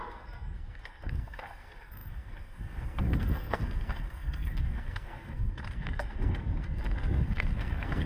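Mountain bike rattling down a rough dirt and stone trail: many sharp clicks and knocks from the bike and tyres over rocks, over a heavy low rumble.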